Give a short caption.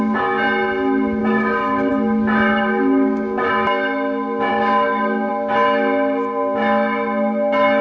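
Steel church bells ringing in a steady peal.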